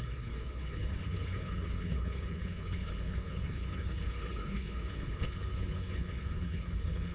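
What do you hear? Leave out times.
Vespa GTS 300 ie scooter's single-cylinder four-stroke engine on the road.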